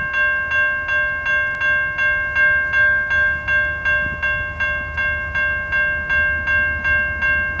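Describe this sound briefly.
Railroad crossing bell ringing steadily with a quick, regular beat while the crossing signals are active, warning of an approaching train.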